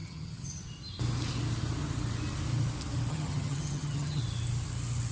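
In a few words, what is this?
engine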